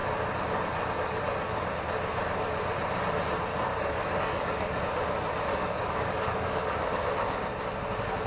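Home-built 424cc inline twin engine made from two Predator 212 small engines, running steadily.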